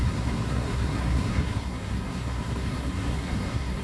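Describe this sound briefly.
Fuso truck's diesel engine running steadily at idle, powering the hydraulic boom crane as it hoists a date palm trunk, with a faint steady whine over the engine note.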